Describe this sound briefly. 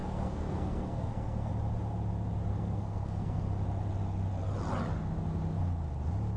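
2006 Ducati Monster 620's air-cooled L-twin engine running at road speed, with wind rushing past.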